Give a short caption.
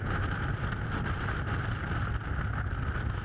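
Loud, steady wind noise on a helmet-mounted camera's microphone from air rushing past a skydiver, an unbroken rush with no distinct events.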